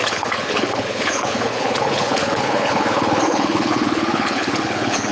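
A distant motor engine passing, its low buzz swelling and then fading over a few seconds, with a short high chirp repeating every second or two and a few faint clicks.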